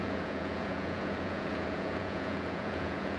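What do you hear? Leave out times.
Sightseeing cruise boat's engine running steadily, heard on board: a constant low hum with a few steady tones over a wash of water and wind noise.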